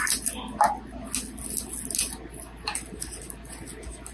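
Dried cannabis bud being broken apart by hand and packed into a grinder's loading chamber: faint crackling and rustling, with a few small crisp snaps over the first two seconds, then quieter.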